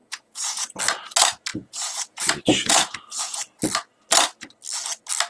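A Zenit E SLR is being wound and fired over and over: rasping ratchet sounds from the wind mechanism, each followed by the sharp snap of the cloth focal-plane shutter, about four firings roughly a second and a half apart. This is a function test of the freshly repaired shutter.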